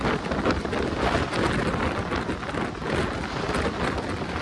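Passenger train coaches rushing past at close range on the adjacent track, heard from the open window of a moving train: a loud, steady rush of wind with wheels clattering over the rails.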